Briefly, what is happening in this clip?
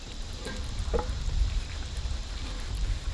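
Steady crackling hiss with a low rumble underneath.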